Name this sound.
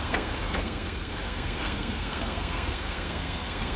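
concrete pump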